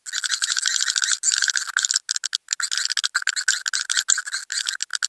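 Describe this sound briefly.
Swiftlet roosting call (suara inap) recording, the lure played in swiftlet houses to draw edible-nest swiftlets in to roost.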